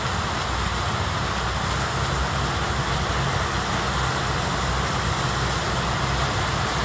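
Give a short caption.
New Holland TM190 tractor engine running as it tows a two-axle trailer close by, growing quieter as it drives away.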